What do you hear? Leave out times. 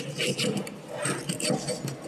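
Steel shaft and bracket of a paper roller being handled and slid into place: an irregular run of light metal clicks, clinks and scrapes.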